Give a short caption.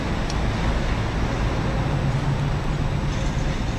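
CTA Brown Line elevated train approaching over steady city traffic noise.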